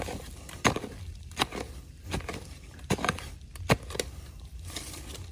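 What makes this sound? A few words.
hoe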